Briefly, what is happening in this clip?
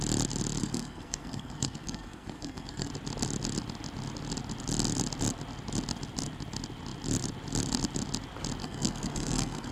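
Wind rushing over a bike-mounted camera's microphone, plus road and frame rattle from a road bicycle at about 20 mph, with irregular loud gusts.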